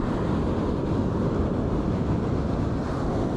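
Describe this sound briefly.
Ocean surf breaking and washing up a sandy beach, a steady loud rush.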